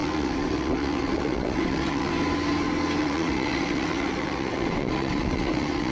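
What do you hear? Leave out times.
A large farm tractor's diesel engine runs steadily as it pulls a three-point-hitch cable plough, a blade that slices through stony ground to lay underground cable.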